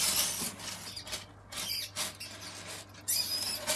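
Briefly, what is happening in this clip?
Savannah monitor feeding on a rat in a gravel-floored glass tank: a few isolated clicks.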